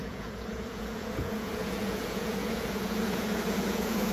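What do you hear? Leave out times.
A disturbed honey bee colony buzzing in a steady hum, slowly growing louder, as the bees are chased out of a cut-open nest cavity.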